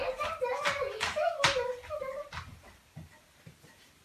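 A young girl's high voice vocalizing without clear words, wavering in pitch, mixed with several sharp taps, over the first two and a half seconds.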